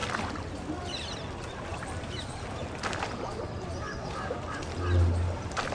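Riverside ambience at a bathing ghat: water splashing from bathers and a rowed wooden boat, with three sharp splashes and a few short distant calls over a steady outdoor noise.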